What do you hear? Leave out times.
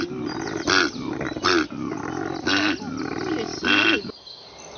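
A koala bellowing.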